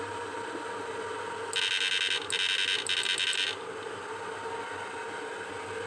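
Susan 1030 SMP electric fish-shocker inverter humming steadily, then giving a loud buzz in three quick bursts over about two seconds as it fires its pulses into a 200-watt lamp. The hum cuts off near the end.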